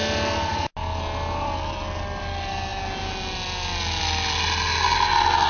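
A small RC plane's geared brushless electric motor (HIMAX 2015-4100, 6.6:1 gearbox) spinning a cut-down 9x6 propeller, whining in flight. Its pitch drifts slowly down, then climbs toward the end as the plane speeds up or passes close. The sound cuts out for an instant about half a second in.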